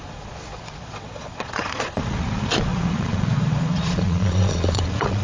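An engine running, a low steady hum that sets in about one and a half seconds in, with two sharp clicks over it.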